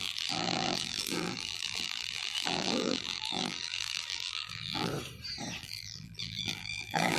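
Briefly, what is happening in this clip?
Two puppies growling in short, rapid bouts as they wrestle and bite at each other.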